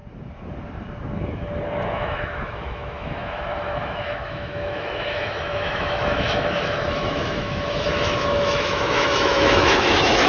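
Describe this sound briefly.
Twin rear-engined regional jet climbing away on take-off.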